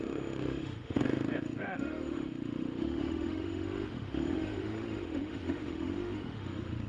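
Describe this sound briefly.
Husqvarna FX350's four-stroke single-cylinder dirt-bike engine running while riding.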